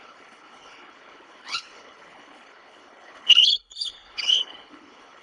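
Rainbow lorikeet calling: one short call about two seconds in, then three louder, high-pitched calls in quick succession past the middle.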